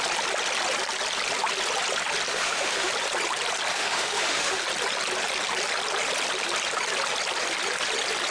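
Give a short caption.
Steady, even rushing of running water, with no breaks or distinct splashes.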